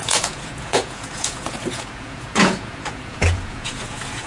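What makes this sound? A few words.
clicks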